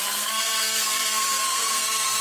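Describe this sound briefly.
Snap-on pneumatic die grinder running at high speed as it grinds the ports of a cast-iron Chrysler 440 cylinder head: a continuous loud whine whose pitch wavers slightly as the bit bears on the metal.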